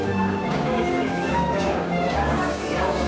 Levent metro station, a week of transit, monday morning - Levent metro station, a week of transit, tuesday afternoon
Fading in, fading out... the passage.